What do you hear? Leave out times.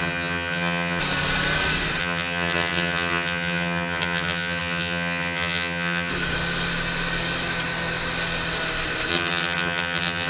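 Snowmobile engine running under way on a trail, its pitch rising and easing a little as the throttle changes, with wind noise.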